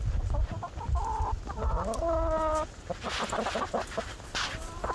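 Backyard chickens clucking: a short call about a second in, a longer drawn-out call around two seconds in, then a quick run of short clucks.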